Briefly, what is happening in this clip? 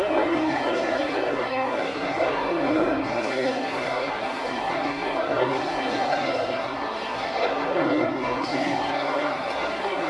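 The church bells of St Mary-le-Bow (Bow Bells) being change-rung by ringers pulling the ropes.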